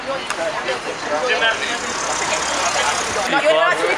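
Street ambience: background voices of people talking, with a car engine running nearby, and a louder man's voice close by near the end.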